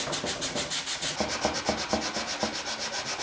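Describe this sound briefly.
Hand sanding with a sheet of sandpaper: quick back-and-forth rubbing strokes along the jigsaw-cut edge of a melamine window sill board, truing up the cut.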